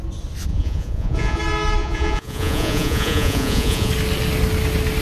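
A vehicle horn sounds for about a second and is cut off sharply. It is followed by a steady hiss of water spraying from a hose over a car radiator, with a steady hum underneath and a low rumble throughout.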